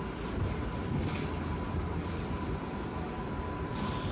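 Tokyu 5050 series electric train heard from inside the car as it rolls slowly to a stop at a station: a steady low rumble with a thin steady tone that fades out about four seconds in, and a sharp click near the end.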